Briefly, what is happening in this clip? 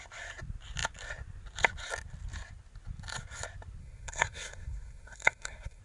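Kitchen knife slicing green chillies on a wooden board.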